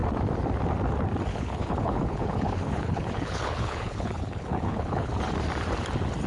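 Wind buffeting the microphone over waves washing and splashing against shoreline rocks, the surf swelling a couple of times.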